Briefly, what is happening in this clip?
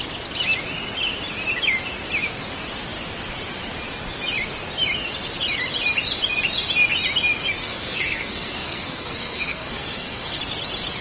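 Birds chirping in clusters of quick calls, over a steady, high-pitched insect buzz.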